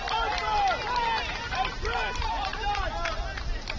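Distant shouts and calls from players on a soccer pitch: several voices overlapping with no clear words, over a low rumble.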